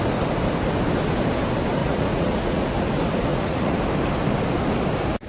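Steady rushing of a mountain river, an even roar of water that breaks off for an instant near the end.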